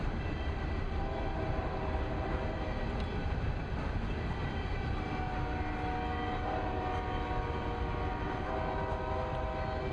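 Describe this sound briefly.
A freight train of loaded gondola cars rolling past, with a steady rumble and clatter of steel wheels on the rails.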